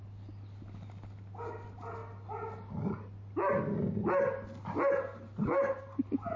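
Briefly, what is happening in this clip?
Dogs barking while they play-fight.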